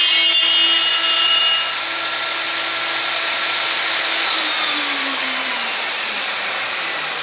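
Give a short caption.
Festool plunge router running at speed with a steady whine as it cuts the edge of a solid cherry tabletop.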